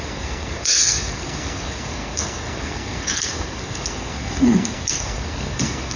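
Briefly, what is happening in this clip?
Parts and tools being handled while taking apart a CRT computer monitor.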